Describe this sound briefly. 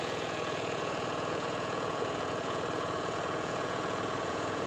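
Small motorcycle engine running steadily while the bike rides along a dirt road, heard from the rider's seat.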